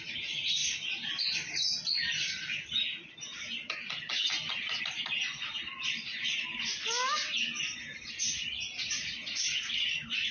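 Rose-ringed parakeet chattering and chirping, with a quick run of sharp clicks about three and a half seconds in and a few short whistled glides later.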